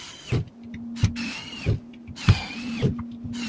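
Small cordless screwdriver motor whirring in four short bursts, about half a second each, with a click at the start and end of each, as screws are driven into wood.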